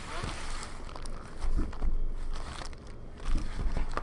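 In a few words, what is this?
card pack wrapper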